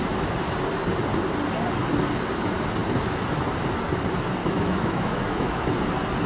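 Steady, unbroken din of cotton mill machinery running, a dense mechanical hum and rush with no distinct strokes or changes.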